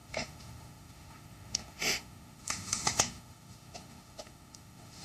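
Husky biting and chewing an apple, with a few scattered wet crunches, loudest in a cluster from about one and a half to two and a half seconds in.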